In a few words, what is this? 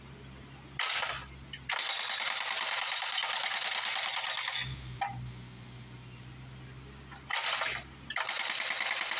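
hydraulic hammer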